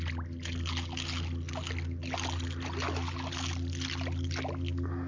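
Water splashing in quick, irregular bursts as a small hooked fish thrashes at the surface beside a kayak, over a steady low drone.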